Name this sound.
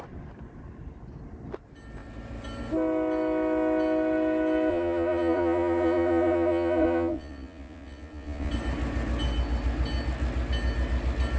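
diesel locomotive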